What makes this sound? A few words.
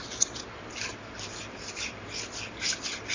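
trading cards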